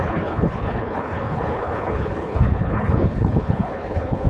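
Wind buffeting the microphone over a steady outdoor rumble, with a run of hard gusts in the second half.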